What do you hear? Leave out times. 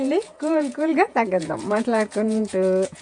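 A woman talking in Telugu in short, lively phrases.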